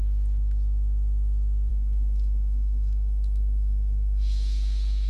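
Steady low electrical hum from the recording setup, with a few faint computer-mouse clicks and a short soft hiss near the end.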